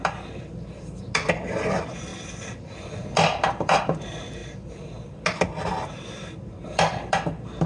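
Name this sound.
kitchenware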